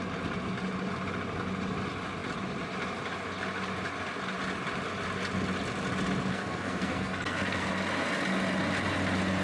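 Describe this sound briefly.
Kubota DC70 rice combine harvester's diesel engine running steadily while harvesting, with a constant low hum.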